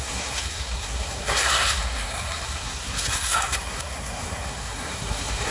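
Eachine ATOMRC Seagull 3.5-inch cinewhoop FPV racing drone in flight, its motors and propellers buzzing with a whine that falls and rises as the throttle changes; it is flying on a cracked propeller.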